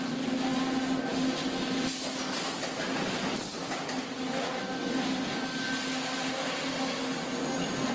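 Sawmill head-rig machinery running: a loud, steady mechanical drone with a low hum, broken by a few knocks about two and four seconds in.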